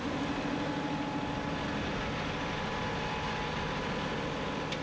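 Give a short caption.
JCB Fastrac 4220's 6.6-litre six-cylinder diesel engine running steadily, with a whine above the engine note.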